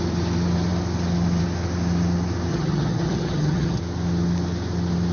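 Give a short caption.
Tractor-driven Gautam thresher running steadily while threshing. The engine and the machine's spinning drum make a loud, even hum with a regular slow pulse.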